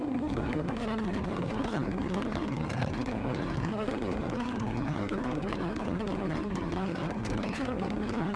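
Loud, distorted rumble of wind and road vibration on a bicycle-mounted camera's microphone, with rapid rattling knocks from riding over cobbles.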